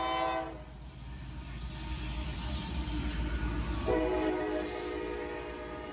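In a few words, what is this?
train horn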